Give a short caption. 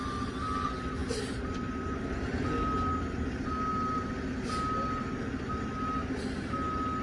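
Semi truck's reversing alarm beeping in a steady even series over the diesel engine running, as it manoeuvres a flatbed trailer at a loading dock.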